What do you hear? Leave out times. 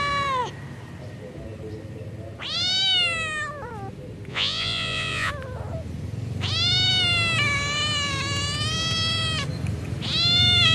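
A tomcat yowling over and over: about ten long, drawn-out calls, each rising and falling in pitch, with a lower rough moan under some of them. This is the kind of call given as an angry, scary male cat.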